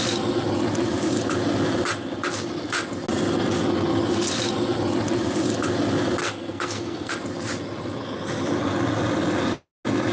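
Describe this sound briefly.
Screwdriver clicking, tapping and scraping on a dismantled car alternator's metal housing, over a steady mechanical drone.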